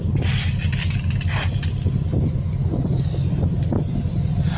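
Wind buffeting the microphone on an open ship's deck, a loud steady low rumble, with the hiss of a deck hose spraying water onto the steel deck now and then.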